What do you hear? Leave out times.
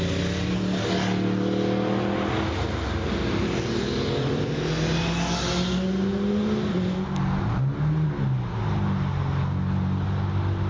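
Several high-performance car engines accelerating and revving one after another as the cars pass.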